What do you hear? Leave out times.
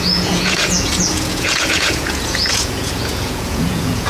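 Birds chirping.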